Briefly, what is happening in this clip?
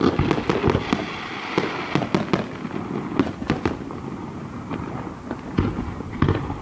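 Fireworks bursting at a distance.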